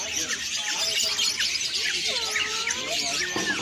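Dense chorus of many caged birds chirping at once, with short high chirps overlapping without pause.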